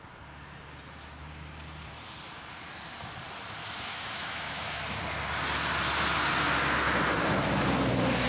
Sound effects > Vehicles
Car passing by in stereo from left to right.